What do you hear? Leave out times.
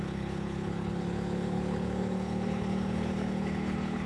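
Triumph Bobber Black's 1200 cc parallel-twin engine and exhaust under way. It runs steadily.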